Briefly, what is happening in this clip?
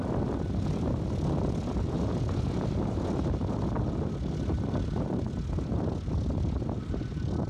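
The four radial piston engines of a B-17 Flying Fortress running loud and steady while the bomber taxis.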